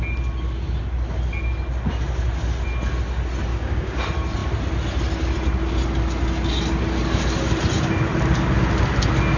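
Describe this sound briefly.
GE B23-7 diesel locomotive with its V12 engine running as it pulls freight cars slowly toward and past, getting louder as it draws near. A bell dings at a slow, steady pace.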